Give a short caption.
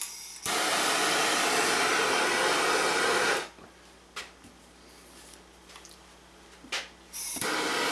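Hand-held gas torch flame hissing in three spells, heating a gun barrel and tenon so the soft solder flows into the joint, with quieter pauses between while wire solder is fed in.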